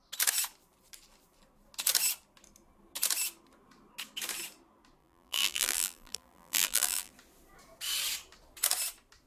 Camera Flashing
The clicking and flashing sound of a camera. Recorded with a Sony IC recorder.
Camera, Camera-sound, Click, Flash